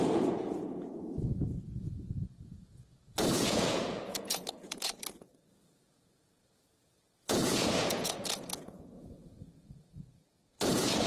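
Four shots from a .308 bolt-action rifle with a 9.5-inch barrel, the Black Creek Labs TRX Bronco 'Howitzer'. The first comes right at the start, the others about 3.2, 7.2 and 10.5 seconds in. Each is a sharp, loud report that rings and echoes away over a second or two, and a few quick metallic clicks, the bolt being worked, follow the second and third shots.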